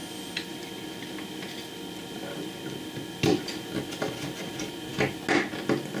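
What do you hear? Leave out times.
Screwdriver and screws clicking and tapping against the metal chassis of a Netgear network switch as the power supply's screws are refitted.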